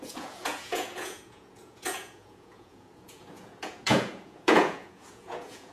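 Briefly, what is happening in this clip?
Irregular metallic clinks and knocks of wrenches and small brass fuel fittings being handled and turned, as a brass hose barb and fuel fitting are tightened together on the generator's fuel tank.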